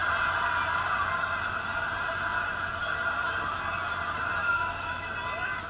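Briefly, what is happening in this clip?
Fight crowd shouting and cheering, played back through a small screen speaker so it sounds thin and mid-heavy.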